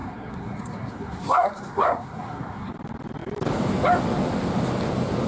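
Two short, loud animal calls about half a second apart, and a fainter third one about four seconds in, over a steady low hum. The background noise grows louder about three and a half seconds in.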